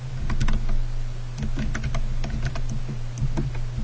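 Typing on a computer keyboard: a quick, irregular run of key clicks as a command is typed, over a steady low hum.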